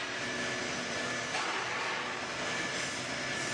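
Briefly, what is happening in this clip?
A hairline finishing machine runs steadily, its abrasive head working a metal workpiece wet under coolant. The sound is a loud, even rushing noise with a faint steady whine.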